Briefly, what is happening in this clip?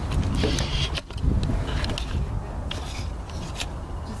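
Low steady wind rumble on the microphone, with a few faint clicks and knocks scattered through it from handling a pistol and its magazines on a wooden bench.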